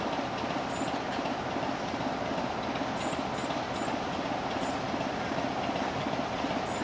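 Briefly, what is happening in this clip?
Diesel locomotive engine running steadily, heard from down the platform.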